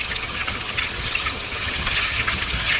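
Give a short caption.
Mountain bike tyres rolling over a wet, muddy gravel trail: a steady crackling hiss with many small clicks and knocks.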